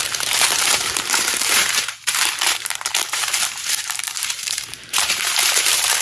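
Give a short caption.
Small plastic bags of diamond painting drills crinkling as they are handled and sorted.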